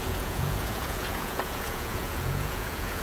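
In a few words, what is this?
creek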